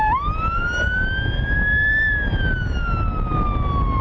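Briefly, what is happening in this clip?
Emergency siren on an ambulance motorcycle sounding a slow wail that rises and falls in long sweeps.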